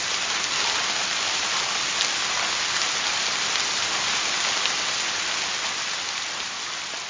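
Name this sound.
rain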